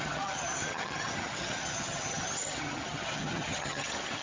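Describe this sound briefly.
Electric 1/10-scale RC touring cars with 17.5-turn brushless motors racing: high-pitched motor whines rise again and again as the cars accelerate out of corners and down the straights, over a steady background noise.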